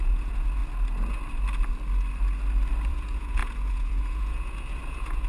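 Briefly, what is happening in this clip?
2001 KTM 200EXC two-stroke dirt bike engine running, its pitch rising and falling with the throttle while riding over rough ground, with a constant low wind rumble on the microphone.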